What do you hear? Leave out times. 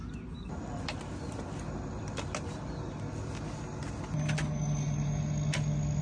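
A steady low rumble, with a few sharp clicks as bamboo sticks knock against the metal tray while eels are worked through wood ash.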